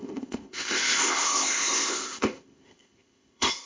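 A glass cutter scoring a sheet of stained glass along a ruler: a steady, gritty scratch lasting about a second and a half that ends in a sharp click, followed by another sharp click about a second later.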